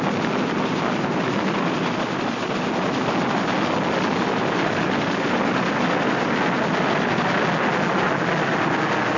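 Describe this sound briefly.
Solid-fuel rocket motor of a Minuteman missile lifting off.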